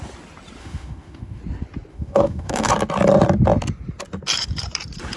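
Scraping and handling noises of a toy car being picked up from rock and sand: quiet at first, then a sharp click about two and a half seconds in, a stretch of scraping, and a run of small clicks near the end.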